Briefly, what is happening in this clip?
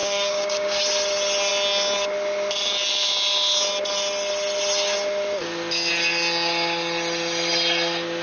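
Laguna Revo wood lathe running with a steady motor whine while a carbide tool cuts the spinning winged ash bowl, the scraping hiss of the cut coming and going.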